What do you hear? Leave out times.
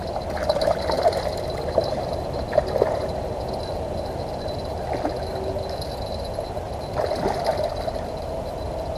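Hooked river carp splashing and churning the water at the surface close to the bank as it is played on the rod.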